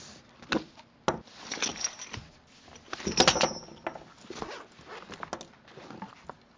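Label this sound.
zipper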